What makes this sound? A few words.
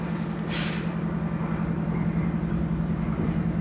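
engine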